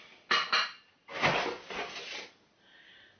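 Glassware clinking and knocking against other glass in a cardboard box as a drinking glass is taken out: two sharp clinks just under half a second in, then a longer shuffling of glass and cardboard.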